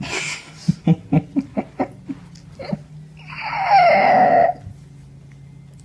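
A person laughing: a run of short stifled laugh pulses, then a long, high, wheezing laugh about three and a half seconds in that is the loudest sound.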